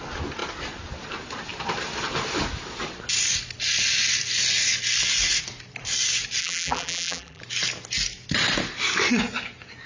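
Rough scratching and scraping noises that come in irregular bursts, louder from about a third of the way in.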